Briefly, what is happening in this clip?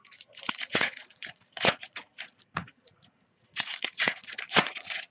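Foil trading-card packs being torn open and crinkled by hand, in repeated irregular bursts of tearing and crackling with sharp clicks between.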